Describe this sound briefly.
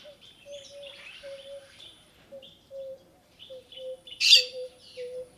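Several birds calling.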